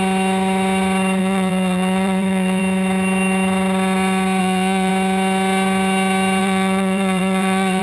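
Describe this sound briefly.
Motor and propeller of a radio-controlled model airplane, heard from the onboard camera.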